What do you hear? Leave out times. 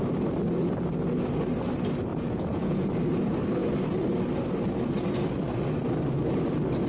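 Hokuriku Railroad electric train running, heard from inside the passenger car: a steady rumble of wheels on rail with rail-joint clicks and a motor hum.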